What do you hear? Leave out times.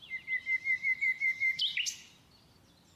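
A small songbird singing in bursts.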